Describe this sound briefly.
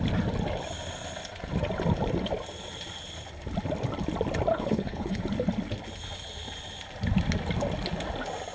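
Underwater water noise picked up by a submerged camera.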